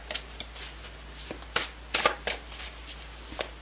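A deck of large cards being shuffled overhand, hand to hand: irregular slaps and flicks of card on card, several a second, a few of them sharper than the rest.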